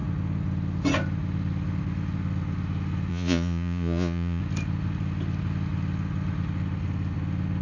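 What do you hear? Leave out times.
Wood-Mizer LT15 portable sawmill's engine running steadily, not cutting, while a small ash log is turned on the steel bed with a cant hook. A handful of sharp knocks and clanks from the log and hook against the steel come through.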